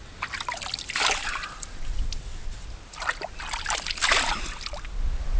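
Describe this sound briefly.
Water from a shallow pool being scooped and splashed over a head and face by hand, in three spells of splashing. A steady low rumble of wind buffets the microphone throughout.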